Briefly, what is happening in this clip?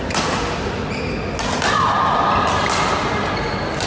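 Badminton rackets striking a shuttlecock in a rally.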